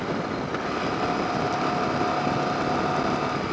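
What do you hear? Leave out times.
Yamaha XV750 motorcycle's V-twin engine running at cruising speed.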